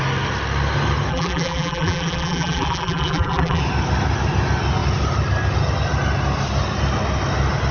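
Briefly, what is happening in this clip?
Diesel tractor engines working hard under heavy load as two tractors pull a loaded sugarcane trailer in tandem.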